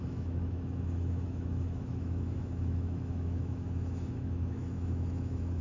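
Steady low mechanical drone of running machinery, with an even hum beneath a broad hiss.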